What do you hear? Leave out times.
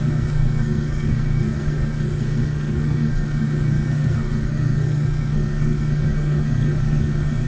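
Steady low electrical hum with a constant background hiss, unchanging throughout; no distinct handling sounds stand out.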